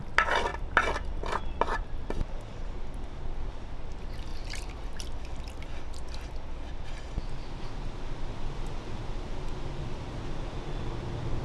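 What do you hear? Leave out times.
Jackfruit seed curry sizzling in an iron kadai over a wood fire.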